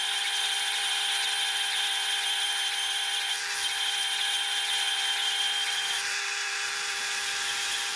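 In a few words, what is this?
power tool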